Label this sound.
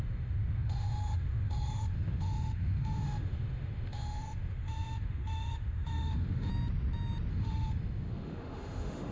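variometer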